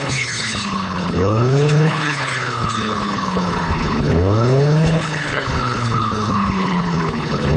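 Stihl two-stroke clearing saw running, revved up sharply to full throttle three times, each burst under a second, with the engine speed sliding back down in between.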